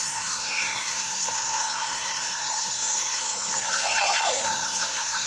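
Forest ambience: a steady high insect drone under scattered short bird chirps. About three and a half seconds in comes a brief flurry of bird calls, the loudest part, and near the end a fast, even trill of repeated notes.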